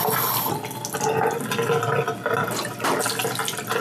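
Bathroom sink tap running as a toothbrush is rinsed, shut off abruptly under a second in, followed by a few light knocks and clicks of things handled at the sink.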